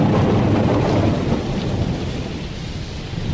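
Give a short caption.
A rainstorm.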